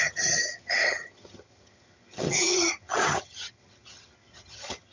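A young girl making short, breathy non-word sounds close to the microphone: three quick ones in the first second, then two louder ones about two and a half and three seconds in, with quiet gaps between.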